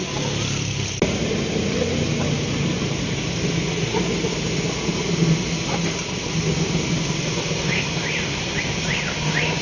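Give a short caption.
Steady street traffic noise of vehicles running past.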